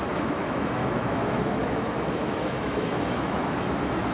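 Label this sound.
siren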